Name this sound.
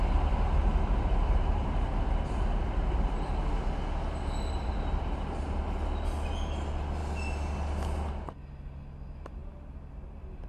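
diesel railcar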